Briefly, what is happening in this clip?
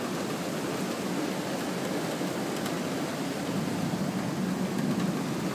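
Rain falling steadily, an even hiss with a few faint ticks.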